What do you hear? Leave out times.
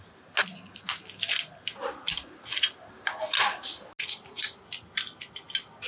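Irregular light clicks, taps and scrapes of a small plastic pull-back toy car being taken apart by hand with a thin metal pin tool.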